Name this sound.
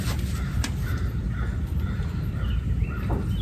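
bird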